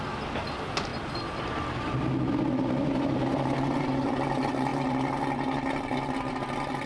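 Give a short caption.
Tow vehicle's engine under load hauling a boat on its trailer up the ramp out of the water.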